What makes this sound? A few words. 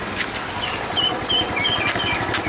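motorcycle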